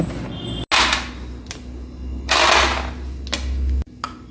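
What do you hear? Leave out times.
Kitchen handling sounds around a steel mixer-grinder jar as milk is added to ground almonds: a few short scrapes and knocks.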